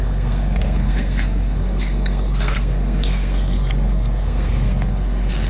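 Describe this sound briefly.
Close-up handling of a pen and book: a pen writing on paper and being set down.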